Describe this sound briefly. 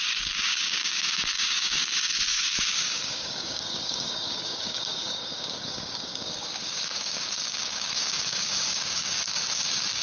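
Pork ribs sizzling on a rock heated in a campfire: a steady hiss with occasional small pops.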